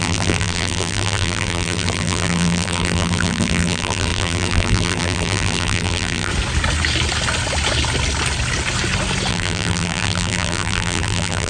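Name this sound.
fountain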